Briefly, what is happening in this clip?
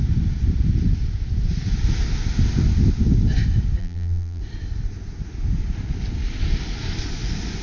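Wind buffeting the camera's microphone: a heavy, uneven low rumble that swells and dips, with ocean surf washing underneath.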